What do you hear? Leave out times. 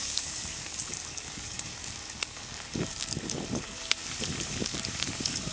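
Flour-coated chicken pieces sizzling and crackling in hot oil in a steel kadai as they are dropped in by hand.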